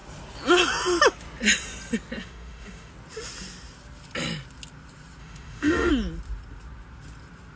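A few short wordless vocal sounds, such as hums or exclamations, sliding up and down in pitch. One comes about half a second in and two more past the middle, the last with a low bump. They sit over a low steady rumble in a car's cabin.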